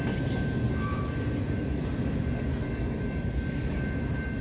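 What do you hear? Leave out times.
Train rail cars rolling along the track: a steady, continuous rumble with a thin, steady high whine above it.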